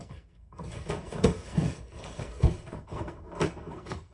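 Packaging rustling and crinkling as a shipping parcel is opened and handled, starting a little under a second in, with two sharper crackles.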